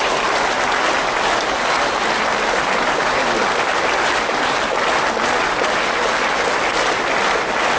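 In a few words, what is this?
audience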